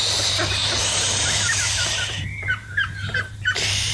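Duckling peeping in short, high, repeated calls from under a plastic mesh cover. There is a rushing noise in the first two seconds, and a few knocks and scrapes in the second half as a concrete lid is set down on the cover.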